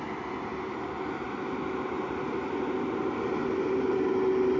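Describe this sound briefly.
JCB backhoe loader's diesel engine running under load as it drives over loose sand, its pitch rising and falling as the throttle changes, growing louder as the machine comes close.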